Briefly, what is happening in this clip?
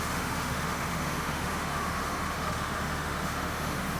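Tractor-mounted orchard contour-pruning saws, a hydraulically driven vertical saw bar, running through the tree row over the steady hum of the tractor engine, with a whine that drifts slowly in pitch.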